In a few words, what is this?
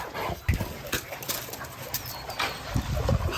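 dog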